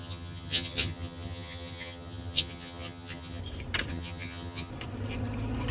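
Chewing a mouthful of crispy fried chicken wing, with a few sharp clicks, over a low steady rumble.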